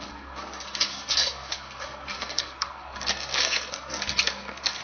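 Thin plastic packaging of a squishy toy crinkling as it is handled and squeezed through the bag, in uneven bursts with a louder flurry about a second in and another past the middle. A steady low background hum runs underneath.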